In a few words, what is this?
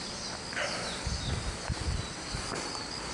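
footsteps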